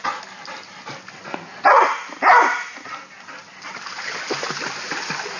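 Chocolate Labrador retriever barking twice in quick succession, about one and a half seconds in.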